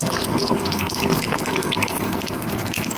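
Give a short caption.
Kitten chewing raw meat strips and licking, with many small, wet, rapid clicks of chewing and smacking.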